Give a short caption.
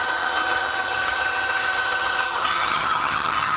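HO scale model diesel locomotives' sound-decoder horn sounding for the crossing.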